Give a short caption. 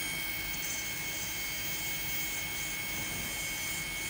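Electric nail drill (e-file) running steadily with a high-pitched whine, its small bit working along the cuticle and nail folds to lift the cuticle from the nail plate.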